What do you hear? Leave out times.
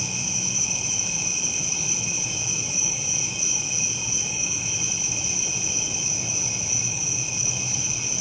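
Steady high-pitched chorus of night insects, over a faint low hum.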